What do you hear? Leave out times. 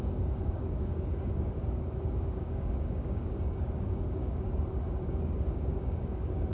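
Steady low rumble of tyre and road noise inside a car cruising at freeway speed.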